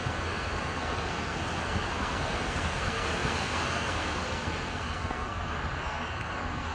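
Steady rushing of sand-and-water slurry pouring from a beach-nourishment dredge discharge pipe, with the low drone of bulldozer diesel engines underneath.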